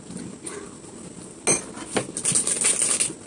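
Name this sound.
cutlery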